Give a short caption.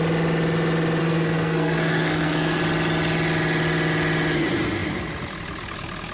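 Ford 7.3-litre Power Stroke V8 turbo-diesel running with a steady, tonal note.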